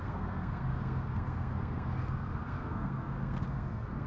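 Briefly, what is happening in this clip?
Steady rushing of water pouring out of a sewer discharge outfall and churning into foam, with a few faint ticks over it.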